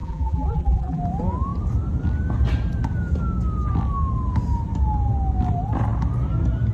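A siren wailing, its pitch climbing quickly and then sliding slowly back down, one cycle about every four and a half seconds, over a steady low rumble.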